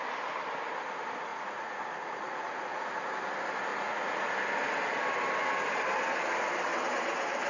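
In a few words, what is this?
bus engine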